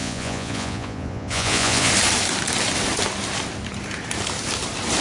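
Crumpled brown packing paper crinkling and crackling as a cat moves about inside it. There is a short lull about a second in.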